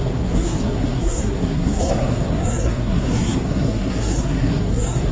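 A small bird calling in the background: short, faint, high chirps, each dipping slightly in pitch, repeated evenly about once every three-quarters of a second over a low steady hum.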